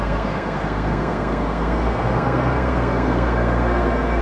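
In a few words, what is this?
machinery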